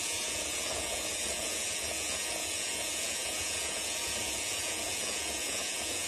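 Electric hand mixer running steadily, its two beaters whipping a cocoa cake batter in a bowl.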